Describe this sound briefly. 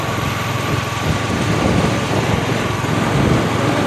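Motorcycle engine running at a steady pace while riding along a dirt track, with wind noise rushing over the microphone.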